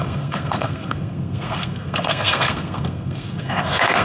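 Cardboard soap boxes and paper packaging being handled: a scatter of light taps, scrapes and rustles as the boxes are slid and set into the tray of a cardboard presentation box.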